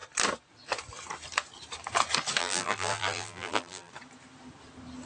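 White paper shopping bag rustling and crinkling as it is handled and unfolded, in an irregular run of quick crackles that is busiest in the middle and thins out near the end.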